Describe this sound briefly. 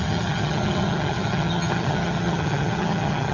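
Caterpillar D6R XL bulldozer's diesel engine running steadily under load.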